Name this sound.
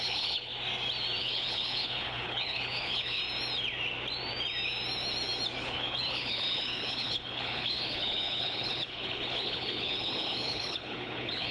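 bird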